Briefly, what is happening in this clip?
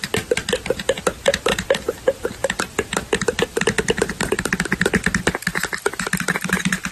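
Fingernails tapping fast on an empty cardboard box: a dense, continuous run of light, hollow-sounding taps.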